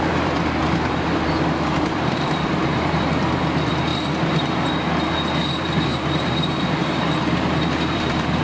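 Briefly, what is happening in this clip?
A 7.5-inch gauge ride-on train rolling steadily along its track, heard from the passenger cars: a steady rumble of wheels on rail.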